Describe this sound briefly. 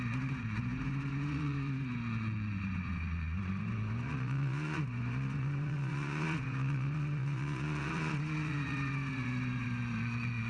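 190cc pit bike's single-cylinder four-stroke engine running hard around a track, its pitch climbing under acceleration and falling off into corners again and again, with a sudden drop at each of several gear changes.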